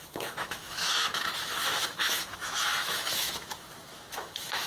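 Paperback book being handled, its paper pages rustling as they are turned for a few seconds, with a sharp tick near the end.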